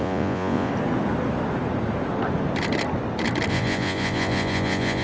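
Steady street and traffic noise. About two and a half seconds in, a fast, even run of mechanical clicks starts, typical of a camera shutter firing in burst mode, with one brief break.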